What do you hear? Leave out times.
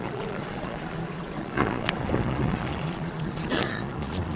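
Motorboat engine running steadily with a low hum as the boat moves along.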